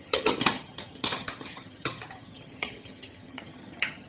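Irregular light clicks, taps and clinks of a spoon and spice containers being handled. The sounds fade out about three and a half seconds in.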